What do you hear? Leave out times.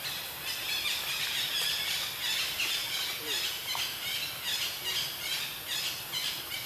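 Forest ambience.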